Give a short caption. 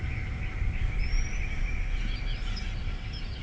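Outdoor birdsong: many small birds chirping together.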